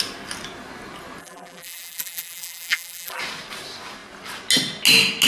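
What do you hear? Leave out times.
Bench belt sander running with a small steel patch ground against the belt.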